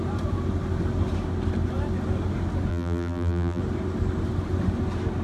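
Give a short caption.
Concrete pump truck's diesel engine running steadily under load as concrete is pumped through the placement hose, a loud continuous low drone, with a few scattered knocks.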